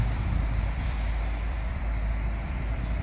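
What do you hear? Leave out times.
Outdoor background.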